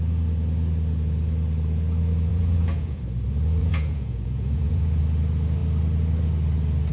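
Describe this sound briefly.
Jeep engine running low and steady as it crawls off-road.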